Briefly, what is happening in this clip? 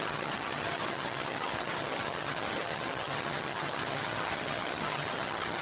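Waterfall: the steady, even rush of water falling into a plunge pool.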